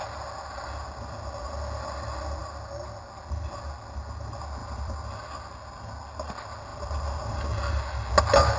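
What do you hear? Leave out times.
Ice rink sound picked up at the goal.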